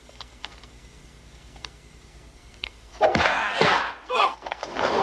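A few faint clicks over quiet, then about three seconds in, men break into loud fighting yells and cries as a group brawl starts, their voices swooping sharply in pitch.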